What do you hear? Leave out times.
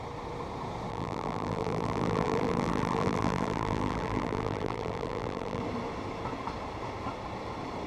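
A DB class 111 electric locomotive hauling double-deck coaches passes over the level crossing.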